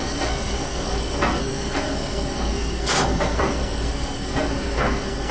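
Stopped freight train airing up its brakes, with brake-pipe pressure building toward brake release: a steady low rumble with a high hiss, scattered light ticks, and one sharp, short snap about two and a half seconds in.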